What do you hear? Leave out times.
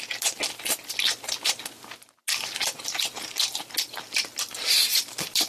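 Close-miked crunching and chewing of crispy fried chicken.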